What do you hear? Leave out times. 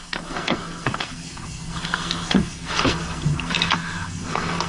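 Scattered sharp clicks and knocks of gear being handled in a plastic sit-on-top kayak, with a landing net and pliers worked over a caught fish.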